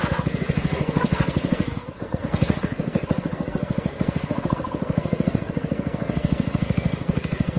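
Small boat motor running at a steady speed, a fast, even putter as it pushes the boat along. Voices are heard briefly at the start.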